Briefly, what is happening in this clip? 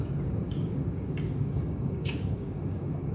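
Eating sounds of people eating egusi soup with fufu: scattered short, wet mouth clicks and smacks over a steady low hum.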